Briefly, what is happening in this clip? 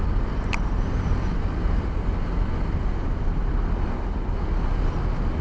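Steady riding noise from a KTM 390 Adventure at road speed: wind rushing over the handlebar-mounted microphone, with the bike's single-cylinder engine running underneath.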